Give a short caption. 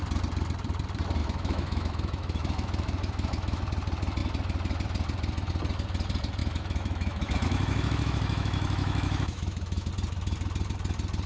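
Gatortail surface-drive mud motor running steadily with a deep engine drone.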